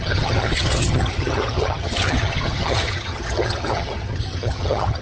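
Low wind rumble on the microphone, with a few sharp clicks and knocks of handling and faint rustling.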